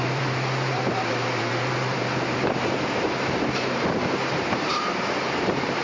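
Loud, steady machinery noise from a 2000-ton open-die forging press at work in a forge shop. A strong low hum dies away a little past the middle, and two short sharp clicks come in the second half.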